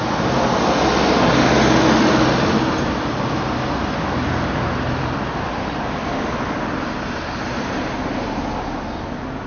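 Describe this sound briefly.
Road traffic: a motor vehicle passing on the road.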